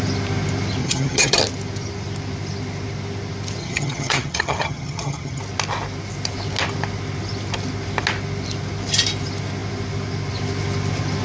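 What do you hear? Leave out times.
A steady low machine hum, under scattered sharp metallic clicks and taps as pliers work a metal battery terminal clamp.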